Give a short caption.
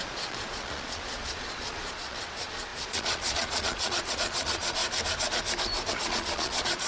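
A folding hand saw cutting through a fallen log with fast back-and-forth strokes.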